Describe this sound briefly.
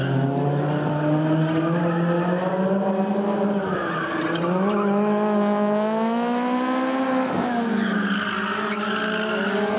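Front-wheel-drive race car engines revving hard and dropping back again and again as the cars work through a tight cone course, with tyres squealing.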